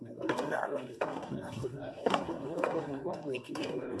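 A pelota ball being hit by hand and smacking against the frontón wall during a rally, as several sharp smacks about a second apart. Voices talk over the play throughout.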